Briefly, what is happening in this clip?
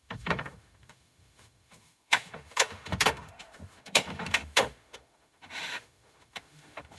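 A folding camper bed being folded away: hinged board panels and fold-out legs knocking, clicking and rubbing as they are swung up and stowed.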